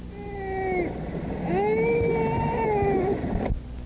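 A young child's voice making two drawn-out, wordless high-pitched cries: a short one, then a longer one that rises and falls. A sharp click follows near the end.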